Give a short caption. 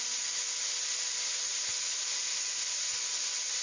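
Small handheld electric drill boring a hole through the plastic casing of a Bluetooth speaker for a new charging port.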